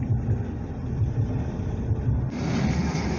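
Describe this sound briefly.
A film soundtrack played loud through a cinema's speakers: a continuous low engine-like rumble.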